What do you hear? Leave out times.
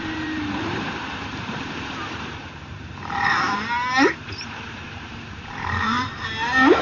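Humpback whale calls.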